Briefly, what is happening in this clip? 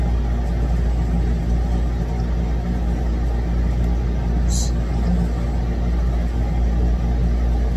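Steady low background rumble.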